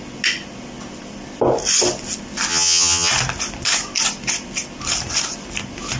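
A knock about one and a half seconds in, then a spoon scraping in repeated short strokes as tomato tapenade is spread over a puff-pastry tart base lined with baking paper.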